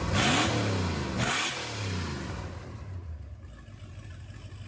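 Freshly rebuilt 7.4 L MerCruiser big-block V8 with a new Holley carburetor, its throttle blipped by hand. It revs up and back down twice in the first two seconds, then drops back and the sound falls away.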